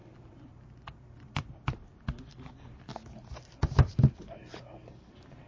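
Scattered clicks and taps of hands handling and prying open a small, taped black box of trading cards, with a cluster of louder knocks about four seconds in.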